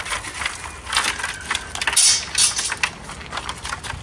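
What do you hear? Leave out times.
Basenji walking across a wooden dog-agility ramp: scattered clicks and knocks of paws and claws on the wooden slats, with the boards creaking.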